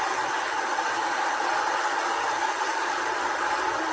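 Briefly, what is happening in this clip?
Steady hiss of street traffic: car tyres running on a wet road.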